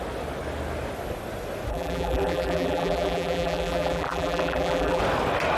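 Cricket ground crowd murmur on a TV broadcast, with one sharp crack of bat on ball about four seconds in. Crowd applause begins to swell near the end as the ball goes for runs.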